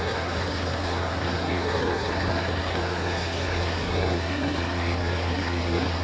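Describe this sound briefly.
Truck-mounted borewell drilling rig's engine running steadily and loud.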